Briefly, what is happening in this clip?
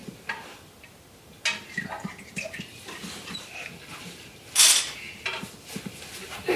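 A ladle knocking and clinking in a metal cooking pot.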